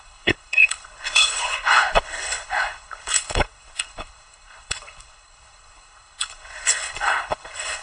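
A person blowing out several hard breaths through pursed lips against the burn of very spicy food. A few sharp clicks fall between the breaths, the loudest about a second in.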